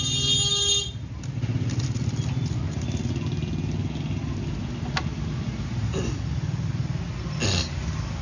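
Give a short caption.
Steady rumble of street traffic with motorbikes passing.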